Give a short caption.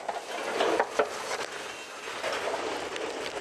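Cut tree branches dragged along dry dirt right past the microphone, leaves rustling and twigs scraping and crackling in quick, dense clicks.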